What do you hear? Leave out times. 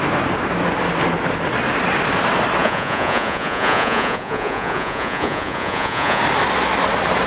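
City street traffic noise: a steady rush of passing vehicles that swells and eases, with a couple of brief lulls.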